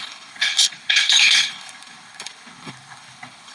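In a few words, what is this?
makeup containers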